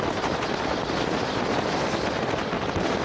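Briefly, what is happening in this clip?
Polaris Slingshot under way: a steady, dense crackling rush of wind and road noise on an open-air action camera's microphone.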